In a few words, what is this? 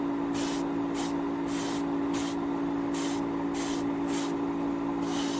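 airbrush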